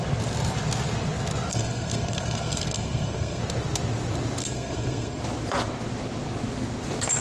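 Several sharp metallic clinks over a steady low hum: light ticks at first, then a louder clink about five and a half seconds in and a quick double clink near the end.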